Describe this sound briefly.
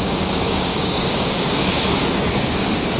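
Rough sea rushing and breaking along the side of a cruise ship, mixed with wind blowing over the microphone: a steady rushing noise with a few small swells in loudness.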